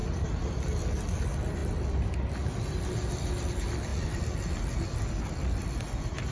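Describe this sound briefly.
WPL C34 RC crawler driving over gravel, dry reeds and twigs.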